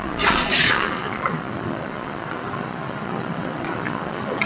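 A computer mouse clicking a few times, soft single clicks over quiet room tone, with a faint rustle about half a second in.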